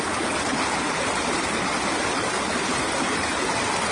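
Shallow rocky stream running over stones: a steady, even rush of water with no breaks.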